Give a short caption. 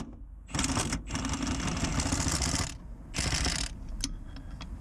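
Power tool driving a bolt in the gearbox mount bracket through a socket on a long extension, run in repeated bursts.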